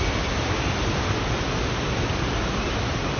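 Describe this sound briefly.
Steady outdoor forest ambience: an even hiss with no distinct calls, knocks or other events.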